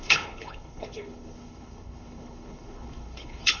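Newfoundland dog plunging its muzzle into a metal bucket of water to fetch a watch from the bottom, with one sharp splash near the end.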